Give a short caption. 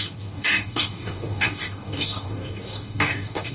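Close-up wet eating sounds: chewing and lip smacks from eating roti and chilli chicken by hand, as irregular sharp clicks, over a steady low hum.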